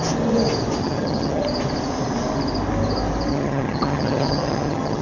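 Crickets chirping: short, high chirps repeating two or three times a second, over a steady low room hum.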